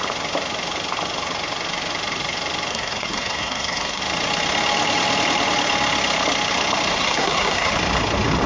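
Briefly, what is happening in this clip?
Off-road vehicle driving over a gravel forest track, heard from inside the cabin: steady engine and road noise with scattered knocks and rattles.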